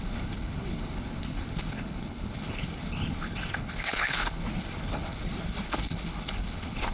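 Handling sounds from unhooking a caught snakehead with pliers: a few faint clicks, then a short loud cluster of sharp clicks and rattles about four seconds in, and one more sharp click near the end. A steady high-pitched whine runs underneath.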